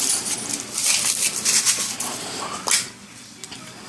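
Foil wrapper crinkling as it is peeled off a chocolate surprise egg, then one sharp snap just before three seconds in, followed by quieter handling.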